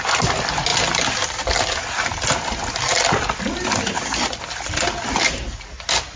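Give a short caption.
Spatula stirring a thick tortellini, meat and cream-cheese mix in a slow cooker lined with aluminum foil: irregular scrapes and clicks, with the foil crinkling.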